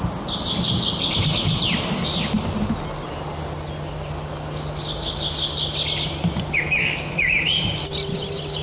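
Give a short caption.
Small songbirds singing: short, varied phrases of chirps, whistled notes and trills, repeated throughout.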